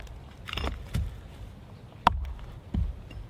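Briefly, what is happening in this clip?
A Prandi axe chopping small firewood into kindling on a log.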